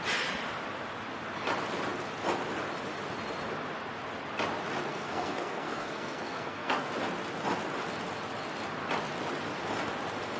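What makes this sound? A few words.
packaging machine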